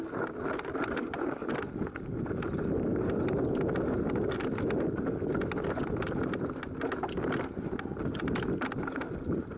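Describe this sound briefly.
Enduro mountain bike ridden fast down a rough dirt singletrack: a steady rumble of knobbly tyres on dirt, with quick rattles and knocks from the chain and frame over roots and stones.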